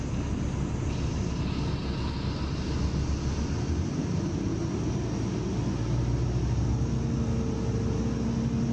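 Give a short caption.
Interior ride noise of a 2006 New Flyer D40LF diesel city bus under way: its Cummins ISL diesel engine running with road rumble.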